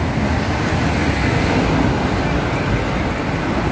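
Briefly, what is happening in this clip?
Steady city street traffic noise: a continuous low rumble with a hiss over it and no distinct events.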